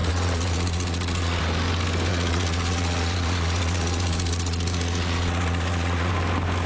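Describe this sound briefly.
Rayco RG50 stump grinder's engine running steadily at a constant speed.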